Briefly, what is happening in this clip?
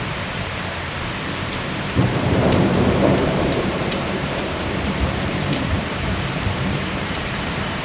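Heavy summer downpour, rain hissing steadily on pavement and cars.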